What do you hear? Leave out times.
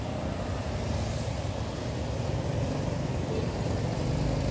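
A motorcycle engine idling steadily: a low, even rumble with no revving.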